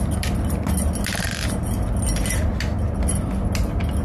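Small plastic makeup containers being handled, making a few sharp clicks and taps. A short, fast rattle comes about one and a half seconds in, as the concealer is picked up and readied.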